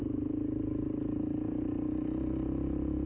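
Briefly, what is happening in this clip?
A 400 cc sport quad's engine running as the ATV is ridden, its note dipping and rising a few times with the throttle.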